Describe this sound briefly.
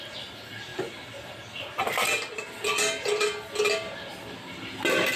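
Stainless steel pot clanking and knocking as cooked noodles and their water are tipped out of it into a plastic colander to drain.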